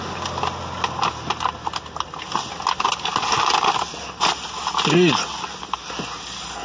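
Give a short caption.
Paper fast-food bag crinkling and rustling as loose fries are pulled out and eaten, with mouth and chewing sounds in bursts.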